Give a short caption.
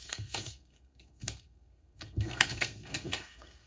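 Clear contact paper being peeled back off a vinyl decal's backing sheet, lifting the vinyl design with it. It crackles in a run of irregular sharp ticks and snaps.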